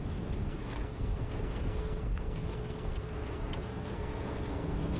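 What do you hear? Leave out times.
Motorboat engines running in rough inlet water, with waves and wind buffeting the microphone.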